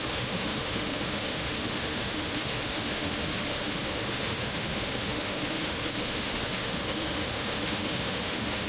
Sound effects > Natural elements and explosions
250629 Albi pontvieux waterfall - MKE600
Subject : Water output falling into the river. Next to the "Pont vieux". Date YMD : 2025 June 29 Sunday Morning (07h30-08h30) Location : Albi 81000 Tarn Occitanie France. Sennheiser MKE600 with stock windcover P48, no filter. Weather : Sunny no wind/cloud. Processing : Trimmed in Audacity. Notes : There’s “Pause Guitare” being installed. So you may hear construction work in the background. Tips : With the handheld nature of it all. You may want to add a HPF even if only 30-40hz.
2025, 81000, Albi, City, Early-morning, falling, France, Hypercardioid, June, man-made, MKE600, Morning, Occitanie, Outdoor, Shotgun-mic, Sunday, Tarn, urbain, water, water-fall